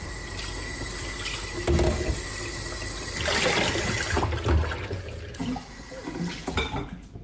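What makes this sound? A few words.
cling film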